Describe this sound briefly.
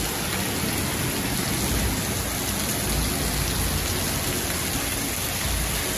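Heavy rain hissing down steadily on a street and wet road, with low uneven rumbling underneath.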